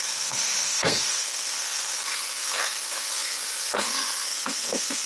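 Steady high-pitched drone of summer insects, with a few sharp knocks or clicks: a strong one about half a second in, the loudest about three and a half seconds in, and three smaller ones near the end.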